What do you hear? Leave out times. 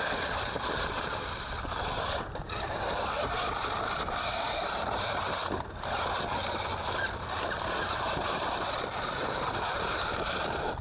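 UD2168A transforming RC rock crawler's electric drive motors and gears whirring as it climbs over gravel and rocks, cutting out briefly a few times as the throttle is let off.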